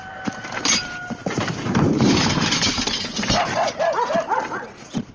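A dog barking in a quick run of four or five short yelps about three and a half seconds in, after a noisy rustling clatter as scrap metal is pushed aside.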